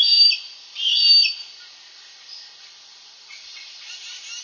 A hawk screeching at some distance. Probably a Cooper's Hawk.
field-recording, screech, hawk